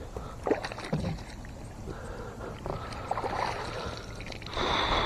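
Water splashing and small knocks around a fishing kayak while a hooked bass is brought in, with a louder rush of splashing about four and a half seconds in.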